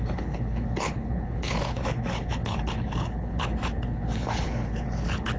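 Knife paring a strip of leather: a run of short, irregular scraping cuts, with a sharper click about a second in.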